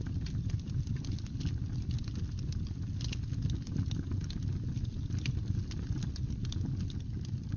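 Wood campfire crackling: irregular sharp pops and snaps over a steady low rumble.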